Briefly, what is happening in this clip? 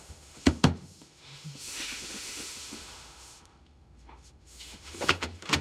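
Hands knocking and slapping on a wooden tabletop.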